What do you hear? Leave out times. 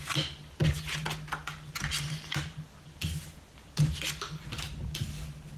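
A deck of tarot cards being shuffled and handled, giving irregular sharp snaps and light taps of card against card and on the table, over a faint low hum.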